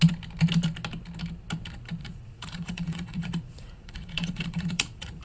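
Typing on a computer keyboard: a quick, irregular run of keystrokes with short pauses, over a steady low hum.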